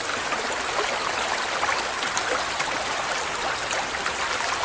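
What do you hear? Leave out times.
Waterfall and stream water rushing steadily, an even splashing noise with no change.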